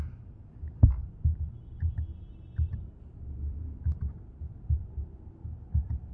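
Computer mouse clicking irregularly, each click carried as a dull low thud, about one or two a second, with a sharper click about a second in.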